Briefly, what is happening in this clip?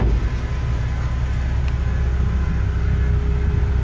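Electric power-window motors whirring as the rear quarter windows of a 2006 MINI Cooper S Convertible lower, over a steady low rumble.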